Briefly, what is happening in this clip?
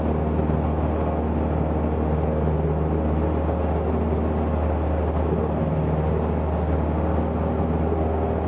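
Cessna 172's piston engine and propeller running steadily, heard from inside the cabin during the climb after takeoff: a constant deep drone with a hiss of airflow over it.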